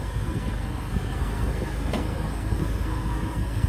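Engine running steadily with a low rumble, with a single short click about two seconds in.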